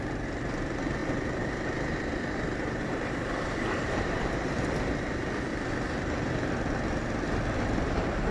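Motorcycle engine running steadily while riding at moderate speed, mixed with steady wind rush on the on-board microphone.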